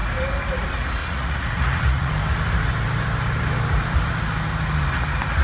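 Distant CSX EMD SD40-3 diesel-electric locomotive running as it approaches, a low steady engine drone that swells from about one and a half seconds in and fades again a second before the end, over a low rumble.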